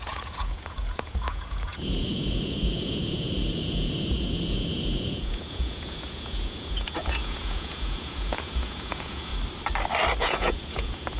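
Beechnut coffee heating toward the boil in a metal canteen cup on a gas stove. A steady high whine runs through most of it, and the cup's metal lid clinks as it is lifted, loudest a little past the middle.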